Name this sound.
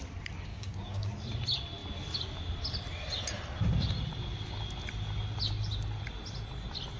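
bird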